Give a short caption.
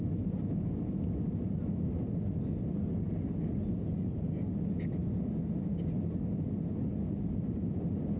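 Cabin noise inside an Airbus A320 taxiing: a steady low rumble from the jet engines at taxi power and the rolling gear, with no rise in thrust.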